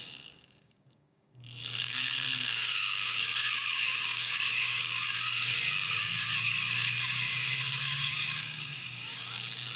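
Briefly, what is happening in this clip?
Hand-held pencil grinder with an egg-shaped bit, run at low speed, cutting into the aluminium valve bowl of a Suzuki F6A DOHC turbo cylinder head.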